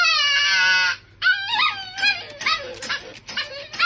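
A husky in its crate howling and whining: one long held howl that stops about a second in, then a quick string of short, wavering whines and yips.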